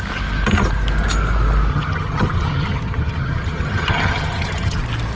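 Steady low rumble of wind on the microphone, broken by a few sharp knocks and clicks, the two loudest about half a second apart near the start. A faint thin whine runs underneath.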